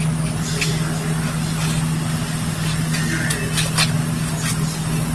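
Light clicks and scrapes of a plastic spoon against a bamboo-leaf wrapper and rice dough as the leaf is filled and folded, over a steady low hum.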